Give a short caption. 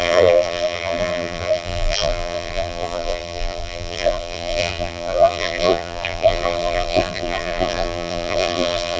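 Water sloshing and bubbling, heard underwater and muffled through a camera's waterproof housing, over a steady hum.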